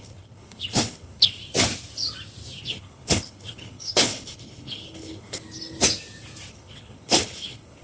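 A blade swung by hand into weeds and grass, about eight sharp cutting strikes at an uneven pace of roughly one a second. Birds chirp faintly in the background.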